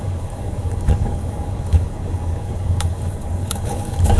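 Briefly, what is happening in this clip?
Wind rumble on the microphone of a bicycle-mounted camera while riding, with road noise from the tyres.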